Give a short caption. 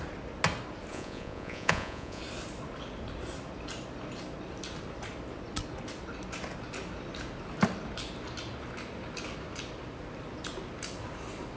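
Hard shell of a cooked lobster claw cracking and clicking as it is pried apart by hand, with a few loud sharp cracks among many lighter clicks.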